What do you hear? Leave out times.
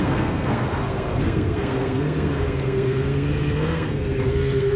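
A 2016 Polaris RMK 800's two-stroke twin engine, fitted with a Bikeman aftermarket exhaust can, running under part throttle as the snowmobile is ridden.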